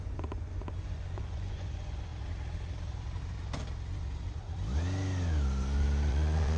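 Motorcycle engine idling with a steady low rumble, a single click about four seconds in, then the revs rise, dip and hold steady as the bike pulls away.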